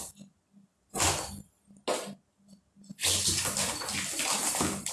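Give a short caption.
A cat scrabbling at and inside a cardboard box: three short bursts of cardboard scratching and rustling.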